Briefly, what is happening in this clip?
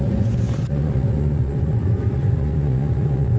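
Fast passenger ferry's engines running under way, a steady loud drone with a low hum and a fainter higher tone, heard inside the passenger cabin.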